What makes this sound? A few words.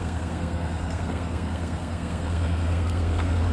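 engine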